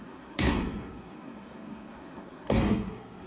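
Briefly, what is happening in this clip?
Hammer blows on hot steel at a blacksmith's anvil, each a sharp strike that rings briefly. A run of separate blows comes first.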